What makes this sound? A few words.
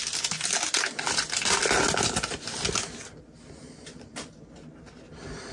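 foil wrapper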